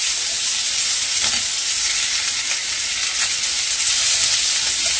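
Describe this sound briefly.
Pork belly slices sizzling steadily on a hot ridged cast-iron grill pan, with light clicks now and then as metal tongs lay down and move the slices.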